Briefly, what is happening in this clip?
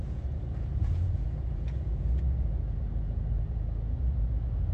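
Steady low rumble of a car in motion heard from inside the cabin, with a few faint clicks.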